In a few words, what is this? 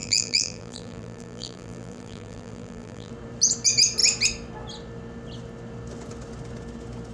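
lovebird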